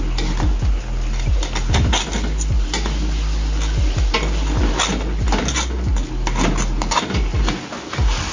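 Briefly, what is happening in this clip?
Metal spatula scraping and knocking against a wok as crab halves and black beans are stirred, with the sauce sizzling underneath.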